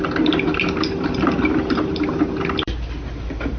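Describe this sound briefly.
Drip coffee maker brewing, hot water sputtering and crackling through the filter basket over a steady hum.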